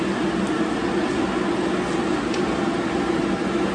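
A steady mechanical hum with fan-like rushing noise, unchanging throughout.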